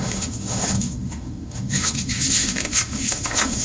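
Pages of a hardcover picture book being handled and turned: a faint paper rustle, with a few short, sharp flicks and taps in the second half.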